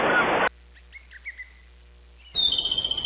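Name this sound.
birds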